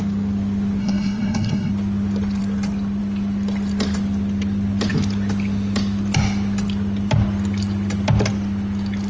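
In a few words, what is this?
knocks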